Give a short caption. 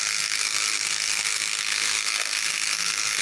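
Electric hair clippers buzzing steadily as they clip the fur of a sugar glider to prepare a wound for stitching.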